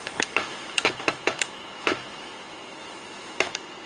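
Sharp, irregular clicks and ticks while a wrapped doll and its packaging are handled. About ten come close together in the first two seconds, then two more near the end.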